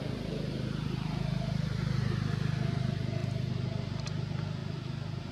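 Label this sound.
engine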